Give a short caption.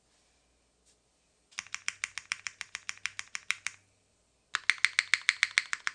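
Rapid typing on a custom 60% mechanical keyboard with lubed, diamond-polished Cherry MX Black linear switches on a carbon fiber plate, no case dampening, and GMK keycaps: a dense stream of keystroke clacks.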